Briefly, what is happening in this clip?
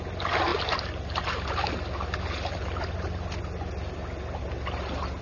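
Long-handled potato rake dragged and plunged through shallow water and beaver debris at a drain pipe's outlet.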